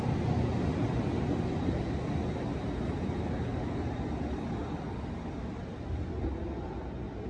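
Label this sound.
train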